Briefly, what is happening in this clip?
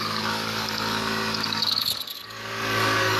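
Scooter engine held at high revs while its rear tyre spins on a plywood board in a burnout, with tyre squeal.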